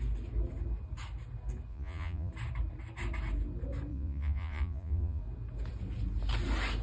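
Marker pen writing on a sheet of paper: a run of short, irregular strokes as a word is written out, over a low steady hum.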